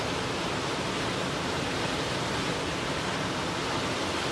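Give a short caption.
Loud, steady rush of churning whitewater from a river's standing play wave running at high flow.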